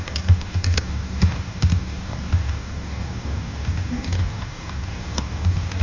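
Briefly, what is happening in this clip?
Keystrokes on a computer keyboard, typed at an unhurried, uneven pace over a low steady hum.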